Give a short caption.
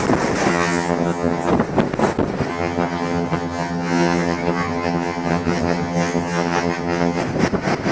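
Moving passenger train heard from inside the coach: a steady, loud running rumble with continual rail clatter.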